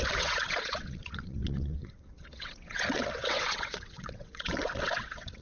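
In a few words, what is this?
water splash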